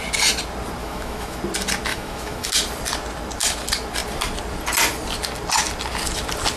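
Small metal picture-frame parts clicking and tapping against each other as they are handled: a string of separate sharp clicks at irregular intervals.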